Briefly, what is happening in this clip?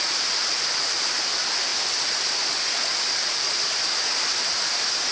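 Shallow creek water running steadily over rocks.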